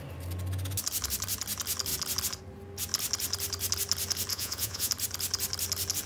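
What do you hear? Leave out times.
Fast, repeated scraping and rubbing strokes of a small hand tool on the metal frame of a Swiss-style pocket knife, in stretches that stop suddenly.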